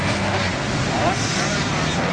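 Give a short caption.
Motocross bikes' engines running hard at high revs, a loud, steady, continuous engine noise as the riders head down the track.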